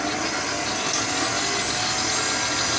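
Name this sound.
stand mixer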